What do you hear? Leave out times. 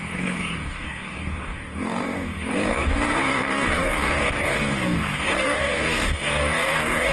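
Kawasaki KX250F single-cylinder four-stroke motocross engine being ridden hard, its pitch climbing and dropping over and over as the rider opens and closes the throttle through the gears.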